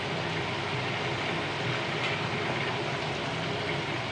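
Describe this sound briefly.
Chicken pieces frying in a large pot of bubbling oil: a steady sizzle, with a few faint clicks.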